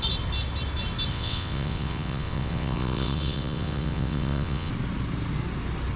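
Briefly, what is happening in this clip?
Street traffic.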